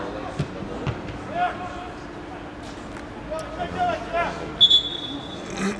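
Football players shouting on the pitch, with two dull ball-kick thuds in the first second or so. Near the end a whistle blows once, a steady high tone lasting about a second: the referee's whistle stopping play.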